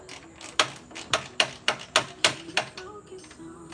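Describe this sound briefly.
Sharp clicks from hand-tool work on the car's grille fasteners as the grille is being removed. They come in quick runs.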